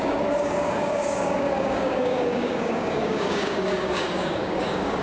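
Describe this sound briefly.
SEPTA subway train pulling into an underground station, its running noise growing louder as it arrives. A whine falls steadily in pitch as it slows, a few brief high-pitched squeals or hisses break in, and a steady low hum sets in as it comes to a stand.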